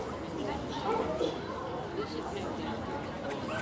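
A dog barking over the chatter of a ringside crowd.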